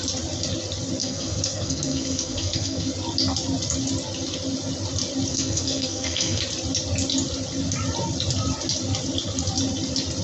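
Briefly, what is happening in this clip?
Paneer cubes frying in mustard oil in a kadai: a steady soft sizzle, dotted with many small crackles and pops.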